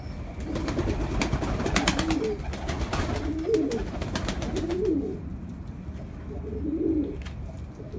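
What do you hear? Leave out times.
Domestic pigeons cooing over and over, each coo a low rise and fall.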